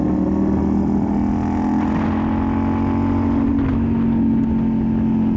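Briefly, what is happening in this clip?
Sport motorcycle with an aftermarket exhaust running at road speed through curves.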